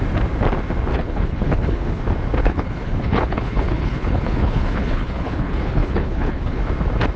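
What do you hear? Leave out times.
Motorcycle engine running.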